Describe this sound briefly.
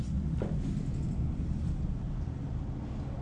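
High-speed tower lift car travelling down its shaft: a steady low rumble with rushing air, and scattered light clicks and knocks from the car.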